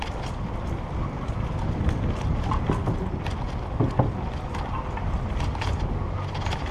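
Rumble and rattle of a mountain bike rolling over the wooden ties of a railway trestle, with scattered clicks and knocks, and wind buffeting the microphone.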